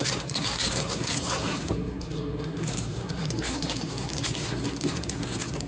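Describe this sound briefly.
Paws scuffling on loose river-pebble gravel as a big dog and a puppy play, the stones clicking and crunching irregularly, over a steady low hum.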